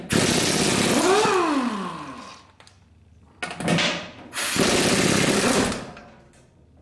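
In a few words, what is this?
impact wrench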